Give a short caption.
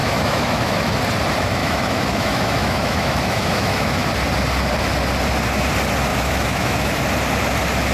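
Steady rush of a swollen, muddy river running high and fast after heavy rain.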